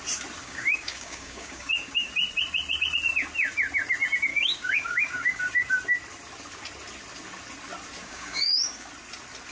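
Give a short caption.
White-rumped shama (murai batu) singing.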